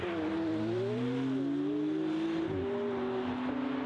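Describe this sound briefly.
High-performance sports car engines accelerating hard.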